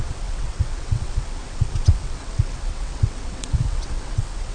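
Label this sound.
microphone noise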